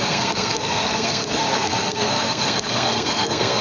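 Electric motor of a solar tube well pump running and driving a flat belt: a steady whir with a thin steady whine over it and a faint regular beat.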